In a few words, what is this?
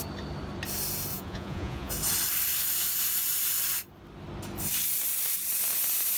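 air tank drain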